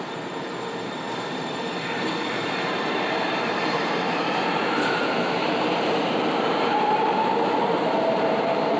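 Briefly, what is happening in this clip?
São Paulo Metro Line 1 subway trains in an underground station.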